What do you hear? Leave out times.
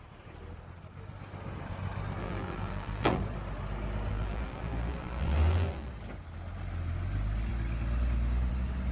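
Heavy diesel engine of earthmoving machinery running with a low rumble, revving up and easing off several times.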